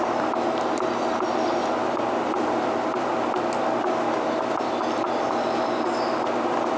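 Metal knitting needles clicking lightly against each other as knit stitches are worked one after another: small sharp clicks, about two to three a second at an uneven pace.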